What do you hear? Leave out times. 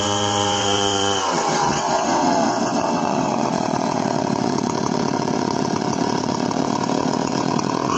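Large two-stroke chainsaw, an assembled saw like a Stihl 070, ripping a log lengthwise. It runs at full throttle.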